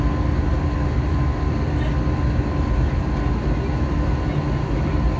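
Cabin noise of an Airbus A321-200 climbing after takeoff: a steady, deep rumble of engines and airflow heard from a window seat, with a couple of steady hums over it.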